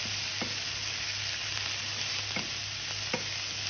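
Diced potatoes, onions and carrots sizzling steadily in a stainless steel frying pan on high heat, stirred with a wooden spoon that knocks against the pan three times.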